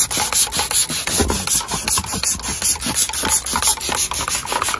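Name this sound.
spray bottle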